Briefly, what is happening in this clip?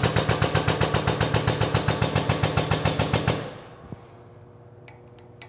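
Shop press working as a T56 synchronizer is pressed onto the transmission main shaft: a string of sharp clacks.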